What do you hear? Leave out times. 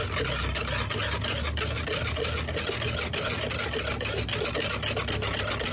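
Metal wire whisk beating a soapy bubble solution in a plastic tub: a rapid, steady run of small scraping clicks as the wires stir the frothy liquid and knock against the tub.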